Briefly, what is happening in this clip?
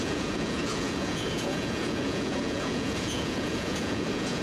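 Freight train of tank cars rolling past: a steady rumble of steel wheels on rail, with scattered clicks as the wheels cross rail joints.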